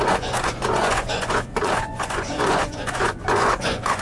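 Threaded screw of a wooden bending press being cranked down by hand, with rasping scrapes and short squeaks from the screw and jig as a steamed board is forced around a curved form. No snapping from the wood.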